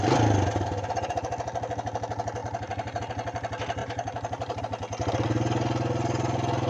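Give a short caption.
Suzuki LT160 Quad Runner ATV's single-cylinder four-stroke engine running, on its first ride after three years with a freshly adjusted carburettor.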